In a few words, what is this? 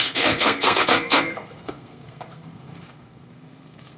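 hand tool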